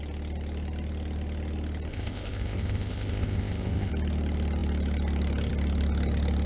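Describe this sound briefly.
IH TD-6 crawler dozer's straight-piped engine running with a low, steady note, growing steadily louder as the crawler approaches.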